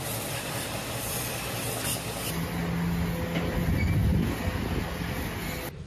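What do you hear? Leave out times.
High-pressure washer spraying water onto a motorcycle: a steady hiss of spray over the running hum of the washer pump.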